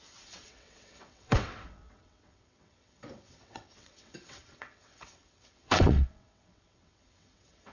pancakes being dropped onto a plate from around one meter distance, could be used as a punch sound